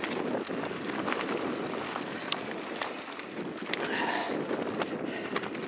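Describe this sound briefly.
Mountain bike rolling fast over a dirt woodland trail, picked up through a camera mounted on the bike.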